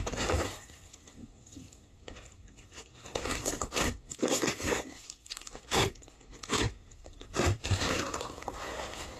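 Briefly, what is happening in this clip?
Hands squeezing, stretching and folding a large lump of glossy slime: irregular sticky crackles and sharp pops.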